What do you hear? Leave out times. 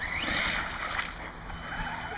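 Traxxas Summit RC truck's electric motor whining as it churns through creek water, with splashing.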